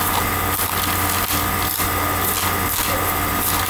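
Pages of a Bible being leafed through, with soft rustling and scattered small crisp flicks of paper, over a steady low hum.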